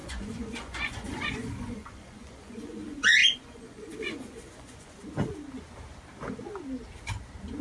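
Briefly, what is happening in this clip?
Birds calling.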